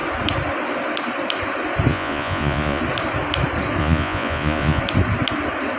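Steady fan-like hiss of a small room, with a few brief sharp clicks, mostly in pairs, from handling a fingertip pulse oximeter.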